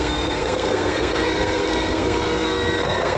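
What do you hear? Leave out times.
Electric hand mixer running steadily, its beaters whisking thin waffle batter in a stainless steel bowl.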